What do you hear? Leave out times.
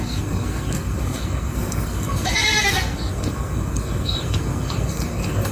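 Short, quavering animal bleats.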